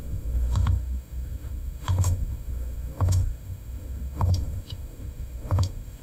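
Computer mouse clicks, five in all, about one a second, each adding another button to the row.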